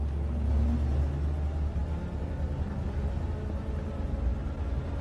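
School bus engine running and the bus driving along, a heavy steady low rumble heard from inside the cabin.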